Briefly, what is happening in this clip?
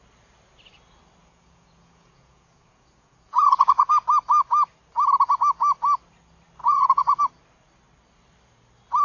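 Zebra dove calling.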